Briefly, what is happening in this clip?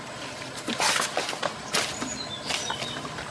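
Asian elephant chewing and snapping fibrous banana stalks.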